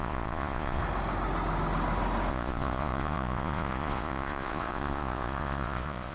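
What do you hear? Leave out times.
Case IH MXM190 tractor's six-cylinder diesel engine running as the tractor drives up close.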